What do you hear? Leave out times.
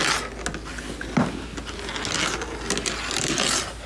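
A glass marble rolling along a plastic marble run's tracks: a running rattle of rolling with sharp clicks as it knocks along the pieces.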